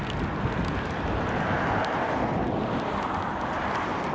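Boeing 777-300ER's GE90 turbofan engines heard on final approach as a steady jet noise, mixed with wind buffeting the microphone.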